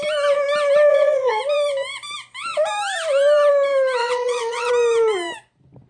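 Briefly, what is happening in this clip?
A Rhodesian Ridgeback puppy howling.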